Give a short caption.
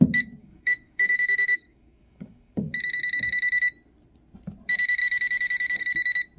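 ASTROAI MUS4KRD multimeter's piezo buzzer beeping.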